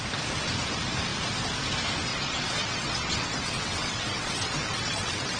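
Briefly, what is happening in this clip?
Heavy rain pouring down steadily, an even hiss without a break.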